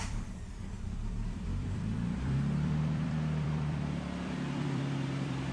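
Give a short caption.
Nissan Skyline's RB20 straight-six being started.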